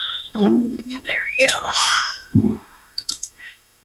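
Soft, half-whispered speech over a video-call link, a few muttered words, with a few faint clicks near the end.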